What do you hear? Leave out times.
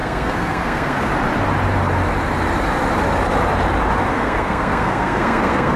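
City street traffic: cars driving past one after another, each pass swelling and fading.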